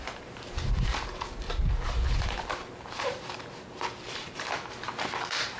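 Rustling and crinkling of a small Neewer fabric softbox being stretched and fitted onto a light by hand, with scattered clicks, a few dull bumps early on, and one sharp snap about five and a half seconds in.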